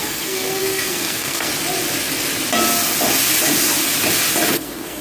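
Grated coconut, tomato, garlic and whole spices sizzling in oil in a metal pan over a low flame as a spatula stirs and scrapes them. The sizzle and scraping grow louder from about two and a half seconds in, then drop off suddenly near the end.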